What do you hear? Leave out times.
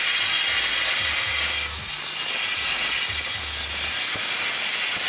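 Electric angle grinder with a cutting disc running steadily as it cuts into a slab of black stone, a continuous high grinding whine. The cut follows a scribed circle, rounding out the blank for a stone mortar (cobek).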